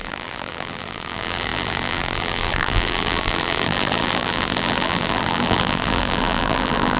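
A car moving slowly close by, its engine and tyre noise swelling about a second in and then holding steady. There is a single short knock a little later.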